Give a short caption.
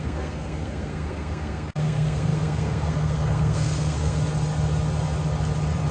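Steady, loud drone of the ventilation fan over a charcoal eel grill, with a low hum. Brief hisses come now and then from the grill.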